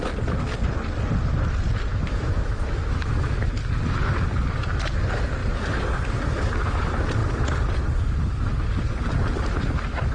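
Wind buffeting the microphone on a fast mountain-bike descent: a loud, steady rumble, with the bike rattling and clicking over rough, loose dirt throughout.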